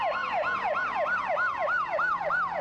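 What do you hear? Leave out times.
Several fire engine sirens sounding at once, fast yelping sweeps overlapping slower rising and falling wails. Loud horn blasts cut in a few times.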